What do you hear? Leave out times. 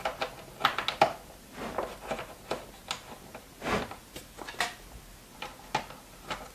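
Irregular small clicks and taps of a plastic cover being pressed onto a bus bar and of hands handling the battery cables.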